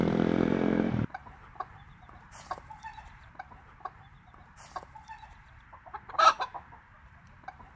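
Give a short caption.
Dirt bike engine running and revving.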